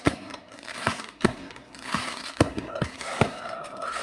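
Aerial fireworks bursting in a string of sharp bangs, about seven in four seconds, over a haze of crackle from crackling stars. A person lets out a long held whoop over the bursts about three seconds in.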